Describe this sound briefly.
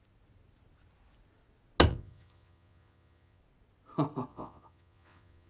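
Condor Heavy Duty Kukri blade chopping through raw chicken legs into a wooden log chopping block.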